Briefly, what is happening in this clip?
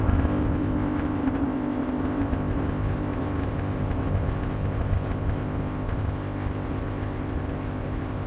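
Electric motor and propeller of an AXN Floater Jet RC plane, heard loud from the onboard camera. It drones at one steady pitch through the flight, under heavy rumbling wind noise on the microphone.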